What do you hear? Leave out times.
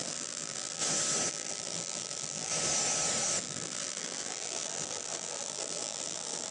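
Pressure washer spraying water onto an alloy wheel and tyre to rinse off wheel cleaner. The water makes a steady loud hiss, with a faint steady whine under it.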